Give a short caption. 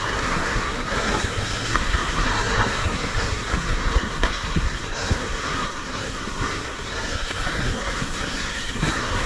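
Mountain bike riding downhill over loose sandy dirt: tyres rolling and scrubbing through the trail, with steady rattling and clicking from the bike and wind on the microphone.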